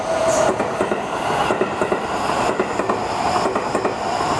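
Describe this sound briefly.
Seibu electric commuter trains passing at speed, steel wheels clattering over the rail joints.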